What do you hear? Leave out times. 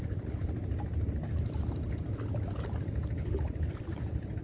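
Steady low outdoor rumble at the seawall, with a few faint light ticks over it.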